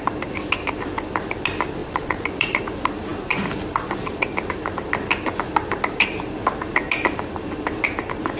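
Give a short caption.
Fingers tapping on a smartphone's touchscreen right by its microphone.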